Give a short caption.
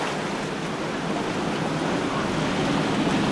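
Rough inlet water and boat wake spray rushing steadily.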